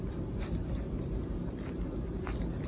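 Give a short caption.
A dog chewing: faint, irregular crunching clicks.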